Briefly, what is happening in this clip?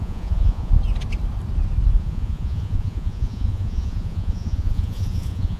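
Small birds chirping over a steady low rumble.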